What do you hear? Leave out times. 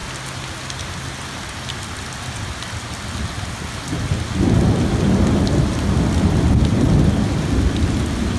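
Steady rain falling through oak trees onto grass, with scattered drips ticking.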